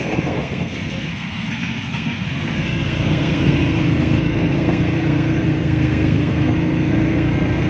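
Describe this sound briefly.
Suzuki 100 motorcycle engine running steadily while riding, with wind buffeting the microphone.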